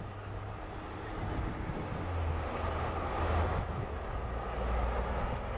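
LNER A4 three-cylinder Pacific steam locomotive 60019 Bittern working a train past at a distance, a steady rush of exhaust and running train noise over a low rumble.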